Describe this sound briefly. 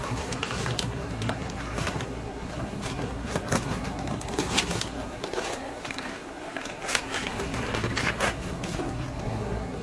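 Crumpled paper crinkling and crackling in short irregular bursts as it is pressed and dabbed onto wet spray paint to texture it.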